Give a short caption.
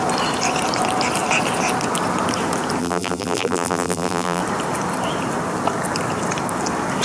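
Two cats chewing and crunching food from a plastic tub: small, irregular crunching clicks over a steady background noise.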